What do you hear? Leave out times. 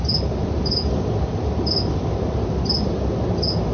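A cricket chirping faintly.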